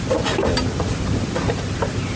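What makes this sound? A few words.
handling noise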